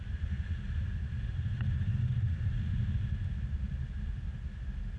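Wind buffeting the microphone of a pole-held camera in paraglider flight: a steady low rumble, with one brief click a little under two seconds in.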